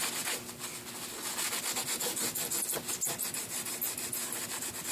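A hand rubbing and wiping across a bare printed circuit board, a faint scratchy rubbing in quick strokes that eases off briefly about a second in.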